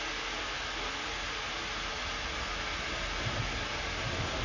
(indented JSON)
{
  "title": "Reading, UK - Gaswork Pipes Kennet Canalside",
  "date": "2017-04-04 15:43:00",
  "description": "I've walked past these pipes dozens of times and have enjoyed their singing, with the addition of the odd train and sounds from the birds and people on the canal itself. Sony M10 Rode VideoMicProX.",
  "latitude": "51.46",
  "longitude": "-0.95",
  "altitude": "39",
  "timezone": "Europe/London"
}